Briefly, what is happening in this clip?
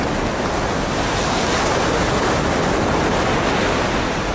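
Ocean surf washing on a beach: a steady rushing that slowly swells and eases.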